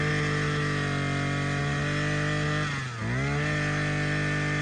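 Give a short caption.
Maruyama 23cc two-stroke brush cutter engine running at high revs.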